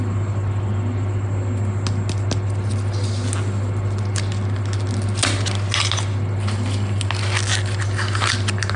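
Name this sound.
plastic wrapper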